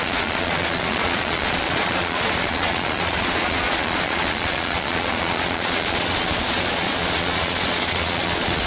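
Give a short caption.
A waterfall about 50 m high plunging into its pool: a steady, loud rush of falling water.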